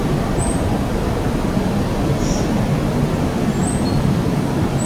Lithuania, Kulionys, evening
village amongst the woods, sacred place, dogs